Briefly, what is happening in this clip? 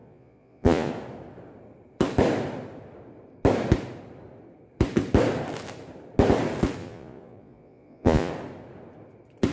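Two 5-shot Roman candles firing.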